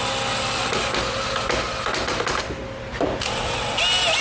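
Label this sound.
drill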